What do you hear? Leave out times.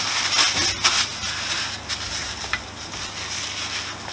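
Light rustling and a few soft clicks and knocks as a freshly painted metal moped centre stand is handled and shifted on a paper-covered bench.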